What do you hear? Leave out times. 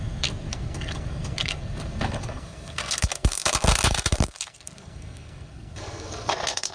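A car tyre crushing assorted objects in a run of short clips, small plastic sauce cups among them. The sound is a series of sharp cracks, crunches and breaking plastic.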